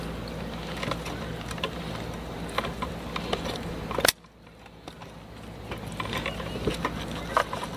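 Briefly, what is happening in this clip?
Plastic fuel pump module and its filter sock being handled and fitted together.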